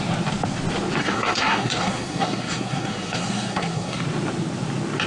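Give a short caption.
Papers being shuffled and a few light clicks on a tabletop.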